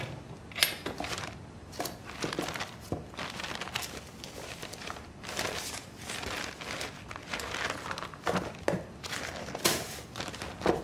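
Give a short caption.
Sheets of paper rustling and crinkling as they are handled and sorted, with a few light knocks from a wooden drawer.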